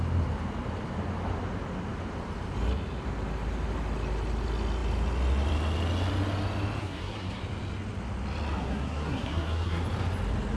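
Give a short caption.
Street traffic with a heavy vehicle's engine running.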